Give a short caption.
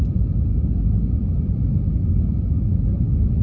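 Steady low rumble inside the cabin of an Airbus A320 airliner in flight on approach: engine and airflow noise heard through the fuselage, even and unchanging.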